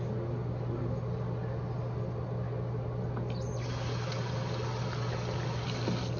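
A steady hiss lasting nearly three seconds, starting a little over three seconds in and cutting off sharply, over a low steady hum.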